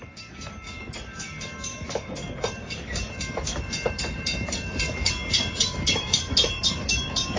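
Grade crossing bell ringing rapidly and steadily while narrow-gauge railroad cars roll past, the wheel clicks over the rail joints and the rumble growing louder. The bell stops near the end as a loud hiss rises.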